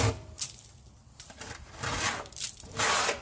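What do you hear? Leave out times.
Hand scraper scraping zebra mussels off the underside of a pontoon boat's tube: repeated rasping strokes of the blade against crusted shells, in irregular runs with short pauses.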